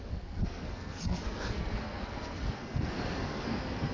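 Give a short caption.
Wind buffeting the microphone over the steady wash of ocean surf, with uneven low thumps from the gusts.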